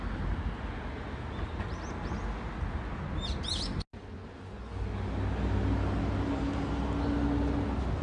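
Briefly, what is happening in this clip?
City street ambience: a steady wash of traffic noise with small birds chirping in two short bursts.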